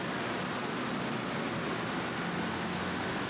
Monophonic's Capture of Rain in Paris with a lot of circulation cars/bus/etc...